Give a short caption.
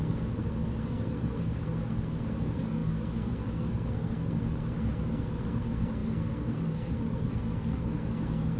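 A steady low hum of background noise, with no distinct events.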